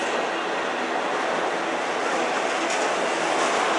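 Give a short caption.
Freight train of tank cars and autoracks rolling past close by: steady noise of steel wheels on rail, with clickety-clack and the odd sharp click over the rail joints. A faint thin squeal from the wheels runs through it.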